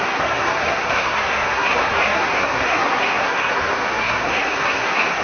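Steady wash of sea-side noise, with a faint, even ticking about three times a second from a Kastking Valiant Eagle 1000 spinning reel being cranked to retrieve the lure.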